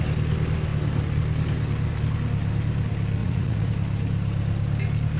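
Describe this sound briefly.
Vintage Ford tractor engine running steadily as the tractor drives across the yard. It grows louder as it passes close.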